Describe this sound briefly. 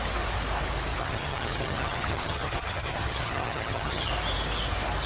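Steady hiss of rain and running water from a forest stream.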